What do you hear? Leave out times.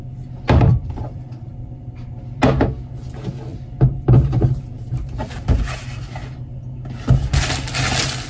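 Bottles and jars set down one after another on a stone kitchen countertop, giving sharp knocks and thunks, with stretches of rustling in between as groceries are unpacked.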